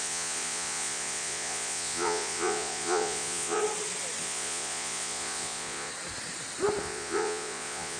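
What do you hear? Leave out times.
Steady rush of a waterfall.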